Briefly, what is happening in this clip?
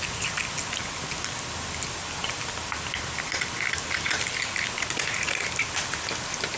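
A cat eating off a plate: close-up chewing and crunching of dry kibble with scattered small clicks, over a low steady purr.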